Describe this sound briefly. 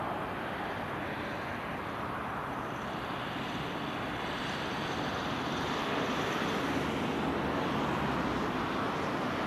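Airbus A330-243 airliner with Rolls-Royce Trent 700 engines on final approach, gear down.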